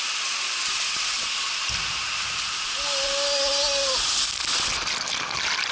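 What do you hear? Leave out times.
Water rushing down a stainless steel water slide, heard close up from the rider's seat.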